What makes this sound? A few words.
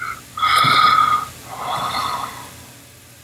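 computer mouse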